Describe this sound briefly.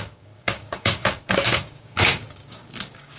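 Scattered clicks, taps and clatter from hands working on an HP 1740 LCD monitor's sheet-metal panel chassis.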